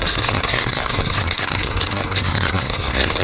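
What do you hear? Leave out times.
Vehicle driving along a dirt track, with steady engine and road noise as heard through a dashcam in the cab, and a constant scatter of small ticks from gravel and grit under the tyres.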